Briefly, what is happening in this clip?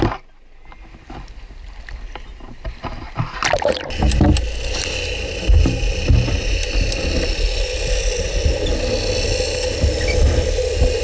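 Canal water moving around the submerged canvas, with a constant low rumble and a faint steady drone.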